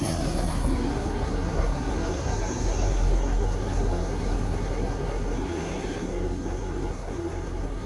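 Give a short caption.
South Western Railway diesel multiple unit pulling out past the platform.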